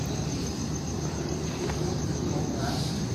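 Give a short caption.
Passenger train rolling slowly into a station, heard from inside the carriage: a low, steady rumble with a steady high-pitched whine over it and a few faint clicks.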